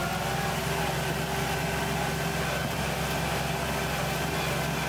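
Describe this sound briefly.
Tractor engine running steadily while plowing snow, heard from the driver's seat.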